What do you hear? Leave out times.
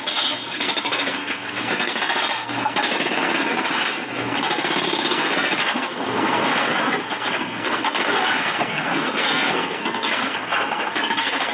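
SANY crawler excavator working blasted rock: the steel bucket scrapes and crunches through stones with a continuous rapid rattle and clatter of rock on steel. A steady low engine hum runs beneath.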